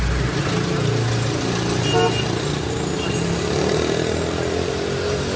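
Busy city street traffic: cars and a bus passing, with steady engine and tyre noise. A deep rumble fades out in the first half-second, and a brief high tone sounds about two seconds in.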